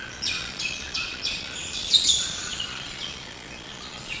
Moggs Creek Cct, Eastern View VIC, Australia - Morning birds at Moggs Creek
Otway forest alive with the sound of birds on a cold, sunny winter morning. Recorded with an Olympus LS-10.